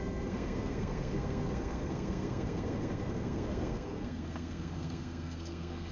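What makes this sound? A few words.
engine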